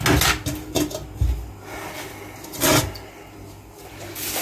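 Peeled carrots set down into a wooden bowl and a plastic peeler laid on the countertop: a quick cluster of knocks and clatter at the start, a dull thump about one and a half seconds in, and another knock about three seconds in.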